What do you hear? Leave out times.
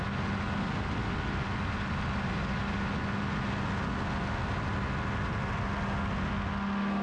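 Tandem paramotor's engine and propeller droning steadily in cruise flight, overlaid by heavy wind rushing over the microphone. The engine's pitch holds steady throughout.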